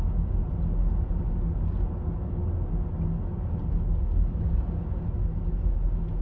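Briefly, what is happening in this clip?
Steady low drone of a car driving along a road, heard from inside the cabin.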